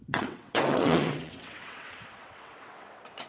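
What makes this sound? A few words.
rifle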